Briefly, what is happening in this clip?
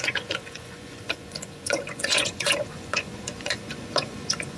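Part A of FabriCast 50 casting resin pouring from a plastic jug into a paper cup in a thin stream: faint liquid trickling with many small scattered drips and ticks.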